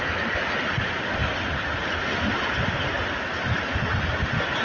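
Fast, churning muddy floodwater rushing and splashing, with wind buffeting the microphone in low rumbles and a short knock about a second in.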